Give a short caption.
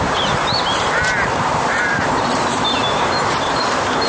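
Wild birds calling in open country.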